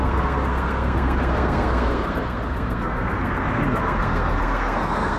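A car passing on the road, a steady rush of tyre and engine noise that is loudest about two seconds in and then slowly fades.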